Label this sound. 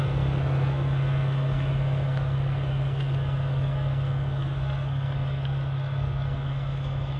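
tractor engine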